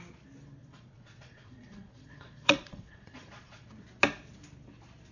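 Chef's knife slicing a cucumber on a wooden cutting board: two sharp knocks of the blade striking the board about a second and a half apart, and a fainter one near the end. A low steady hum runs underneath.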